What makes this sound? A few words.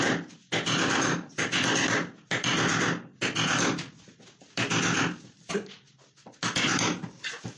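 hammer and chisel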